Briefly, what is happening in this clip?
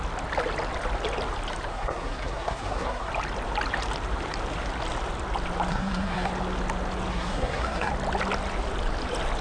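River water flowing steadily over a shallow, rippled stretch close by: a constant rush of moving water.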